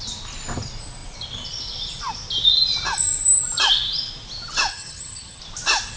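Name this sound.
songbirds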